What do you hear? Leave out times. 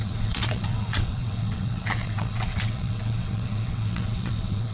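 Tarot cards being picked up, moved and laid down on a table: scattered light clicks and taps of card against card and card on table, over a steady low hum.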